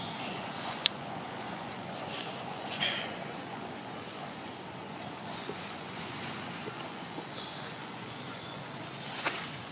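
Outdoor ambience with an insect trilling steadily in a high, evenly pulsing note over a low background rumble. A single sharp click comes about a second in.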